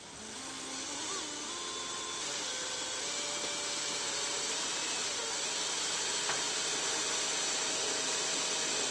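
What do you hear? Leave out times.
Cordless drill boring into a sailboat's fiberglass hull, only through the outer skin and not right through.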